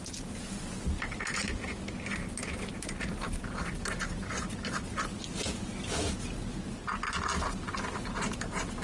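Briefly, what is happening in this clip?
Small stainless steel Allen cap screws clinking together in the hand and against the steel chuck as they are dropped into the backplate bolt holes, in scattered bursts of light metallic clicks and jingles.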